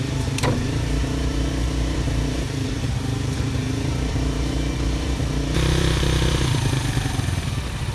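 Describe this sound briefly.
Kayo KRZ pit bike's 140 cc single-cylinder four-stroke engine running with the rear wheel raised and spinning free, with the engine fed gas from a home-made hydrogen electrolyzer booster under test.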